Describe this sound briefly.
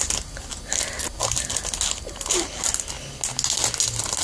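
Foil Pokémon booster pack wrapper crinkling and being torn open, a steady run of sharp crackles.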